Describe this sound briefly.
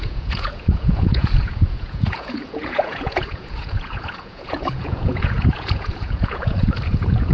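Kayak paddling on a lake: double-bladed paddles dipping and splashing in the water, with drips and occasional sharp clicks.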